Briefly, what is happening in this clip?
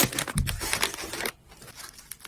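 Close-up packing sounds: paper cards, a clear plastic bag and wrapping rustling and crinkling in irregular bursts as they are handled and slipped into a box.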